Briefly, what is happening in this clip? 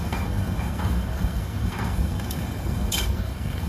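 A metal spoon stirring pumpkin and cowpeas in a stainless-steel pot, clicking and scraping against the pot's side at irregular moments, over a steady low hum.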